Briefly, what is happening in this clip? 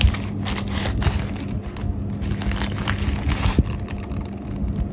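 Thin white wrapping paper being pulled off a computer mouse and crumpled by hand, crinkling in irregular bursts.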